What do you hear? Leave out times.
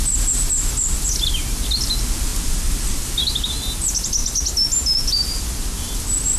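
Small birds chirping and trilling on and off, over a steady low outdoor rumble.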